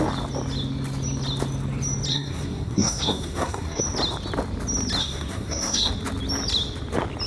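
Footsteps on gravel as a person and a large dog walk. Over them a bird repeats a high, falling two-note call about once a second.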